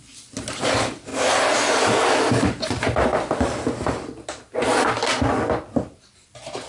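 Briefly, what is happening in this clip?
Hands handling a hard plastic tool carry case and the drill kit in its moulded tray: rubbing and scraping with a few knocks, in three bursts.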